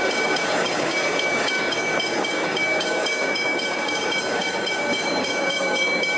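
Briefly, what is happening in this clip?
Level-crossing bells ringing with fast, even strokes and steady high tones while an EDI Comeng suburban electric train runs through the crossing.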